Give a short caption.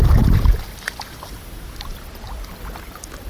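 Shallow creek water sloshing and splashing as a hooked smallmouth bass is landed by hand.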